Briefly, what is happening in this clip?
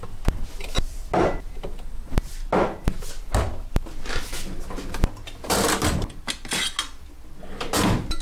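Handling noises: a string of knocks, thuds and clinks as a small fridge is opened and glass beer bottles are taken out and set down on a stone counter. It ends with two glass bottles clinked together, a short ringing clink.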